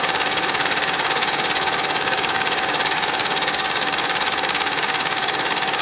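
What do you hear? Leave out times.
Home-movie film projector running: a steady mechanical whir and clatter with a constant hum tone.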